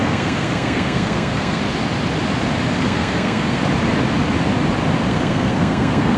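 Steady rushing noise of ocean surf, an even hiss with no breaks.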